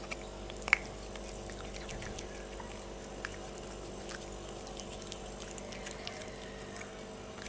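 Siamese cat licking and lapping food off a metal spoon: soft wet smacks and small clicks of tongue and teeth, with one sharper click about half a second in.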